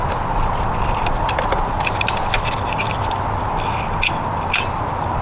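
Light handling noises of the alarm unit being fitted under a motorcycle seat: scattered small clicks and taps, with two sharper clicks near the end, over a steady background hum.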